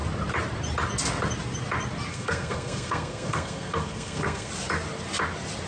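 Butcher's cleaver chopping chicken on a wooden log block: a steady series of sharp knocks, about two a second.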